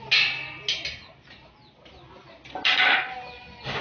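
Domestic chickens clucking and squawking in several short, loud calls, the loudest about a third of a second in and around three seconds, with faint clinks of the slotted steel angle frame being moved.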